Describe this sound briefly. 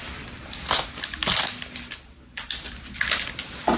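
Foil Pokémon booster pack being worked open by hand: irregular crinkling and crackling of the wrapper.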